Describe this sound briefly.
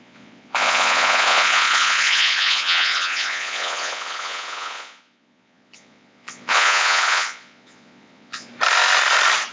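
Cordless impact driver running down the bolts of a Ford Model T engine's front plate.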